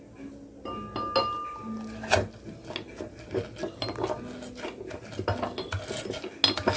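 Stainless-steel muddler crushing mint leaves and lime in a drinking glass: irregular knocks and clinks of metal on the glass bottom, with some grinding and rubbing, starting about half a second in.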